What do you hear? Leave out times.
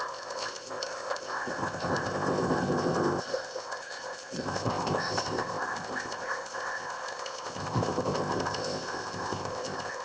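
Underwater sound on a scuba dive: a steady watery hiss, swelling in a few surges of rushing bubbles from the diver's regulator exhalations.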